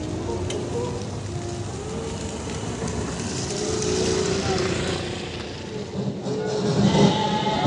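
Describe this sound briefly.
Road traffic on a highway.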